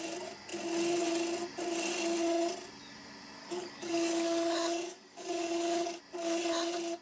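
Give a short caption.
A Simon Hope mini hollower cutting inside a spinning horse chestnut hollow form on a wood lathe. It makes a scraping hiss with a steady humming tone, in many short passes and one longer pass, and drops back between passes.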